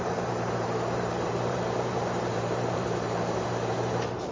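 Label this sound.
machine hum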